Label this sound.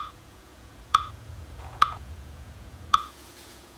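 ticking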